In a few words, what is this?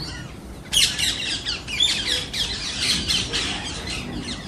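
parakeet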